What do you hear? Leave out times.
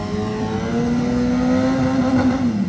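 Superbike engine revving.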